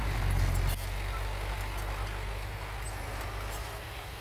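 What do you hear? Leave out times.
Small crawler bulldozer's diesel engine running under load, with the steel tracks clinking and clattering over rocky soil.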